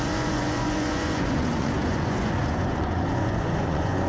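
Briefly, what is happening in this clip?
Winged dirt-track sprint car's V8 engine at racing speed, heard from the cockpit. Its pitch rises and falls as the throttle goes on and off through the turns.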